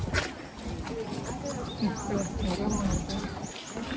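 Walking-crowd ambience on a stone path: background chatter of passers-by and footsteps, with a thump right at the start. From about one and a half seconds in, a string of short high chirps repeats roughly twice a second.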